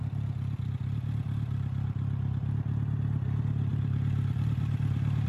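Motorcycle engine idling steadily, a low even hum.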